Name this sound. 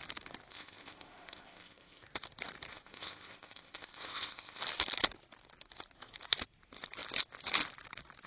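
food wrapper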